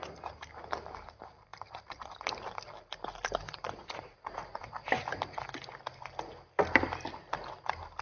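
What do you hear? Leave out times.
Young macaques chewing and biting into broccoli florets and carrot, with many small irregular clicks of eating, and two sharp knocks.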